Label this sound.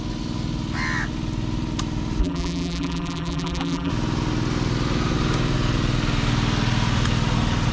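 vehicle engine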